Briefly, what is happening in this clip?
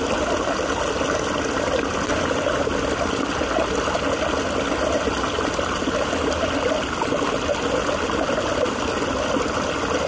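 Steady trickle of running creek water.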